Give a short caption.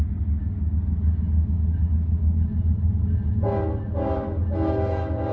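Diesel freight locomotive approaching with a steady engine rumble.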